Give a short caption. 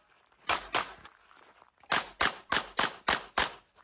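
Rapid pistol fire from a CZ Shadow 2, sharp shots in fast runs of two to eight.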